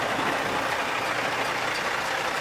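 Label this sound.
machine engine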